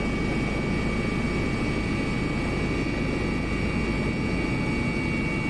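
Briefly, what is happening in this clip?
Jet airliner in flight heard from inside the cabin: a steady, unbroken engine and airflow drone with a few faint steady whining tones above it.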